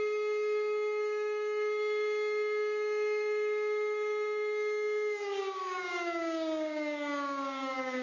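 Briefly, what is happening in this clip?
E57 electromechanical siren sounding the German fire-alarm signal, a tone broken by pauses.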